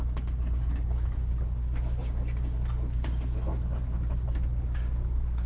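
Chalk writing on a blackboard: faint, irregular scratches and taps of the chalk strokes.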